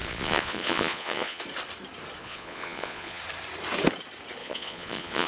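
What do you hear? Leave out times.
Dry leaves crunching and rustling underfoot on concrete.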